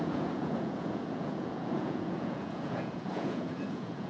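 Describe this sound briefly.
Osaka Midosuji Line subway train heard from inside the car while running between stations: a steady rumble of wheels on rails, with a few sharp clicks.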